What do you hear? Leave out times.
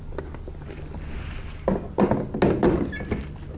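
Hard plastic clicks and knocks of a steam air fryer's removable water tank being handled and fitted into the machine.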